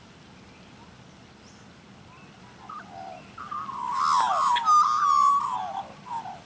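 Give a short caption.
Australian magpie calling.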